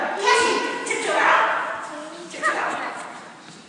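Voices talking in a large room, not made out as words.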